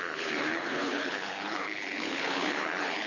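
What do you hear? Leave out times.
Motocross bike engines revving, their pitch rising and falling over and over as riders accelerate through the corners. Several bikes are heard at once.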